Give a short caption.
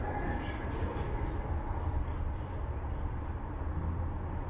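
Steady low rumble of a car driving: engine and tyre noise.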